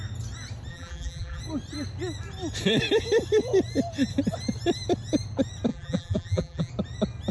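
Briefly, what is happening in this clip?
Birds calling: small high chirps repeated throughout over a steady low hum.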